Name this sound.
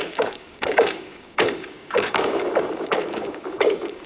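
axe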